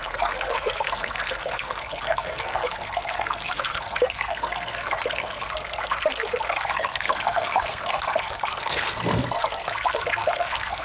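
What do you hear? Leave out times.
Shallow stream babbling and splashing over rocks, a steady, even rush of water.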